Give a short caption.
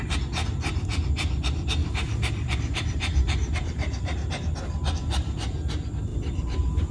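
Sick mother dog panting in quick, even breaths.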